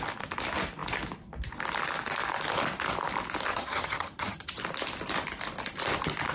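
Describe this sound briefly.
Plastic packaging of a mini Play-Doh set crinkling and crackling irregularly as it is opened and handled.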